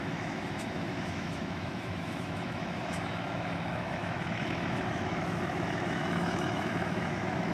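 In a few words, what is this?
engine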